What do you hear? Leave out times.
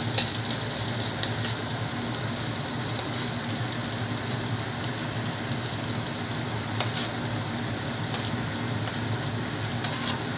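Chopped garlic and red onion sizzling in hot oil in a pan as they are sautéed, with a spoon stirring them and now and then clicking against the pan.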